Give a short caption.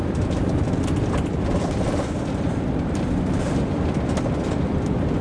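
Motorhome driving on a winding road, heard from inside the cab: a steady engine and tyre rumble with occasional small clicks and rattles.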